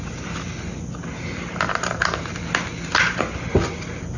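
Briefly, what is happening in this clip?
Pokémon card-pack wrapper being torn open and crinkled by hand, with the cards inside handled: irregular small crackles and rustles that come in several spells.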